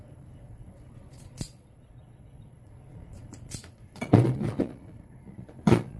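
Wire stripper snipping and clicking on an electrical wire as its insulation is cut: a few sharp snaps, the loudest cluster about four and a half seconds in and one more near the end.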